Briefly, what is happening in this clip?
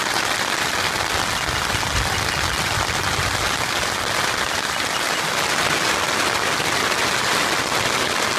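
Rain falling steadily on a tent's fabric, heard from inside the tent.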